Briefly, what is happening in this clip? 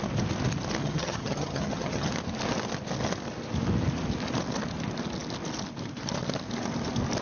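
Downhill mountain bike descending a rocky dirt trail: knobby tyres crunching over loose stones and dirt, the bike rattling with many sharp knocks over the bumps, and wind buffeting the microphone.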